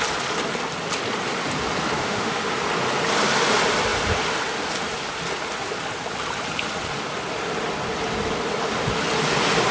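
Sea waves washing onto a beach: a steady rush of surf that swells about three and a half seconds in and again near the end. One brief click about six and a half seconds in.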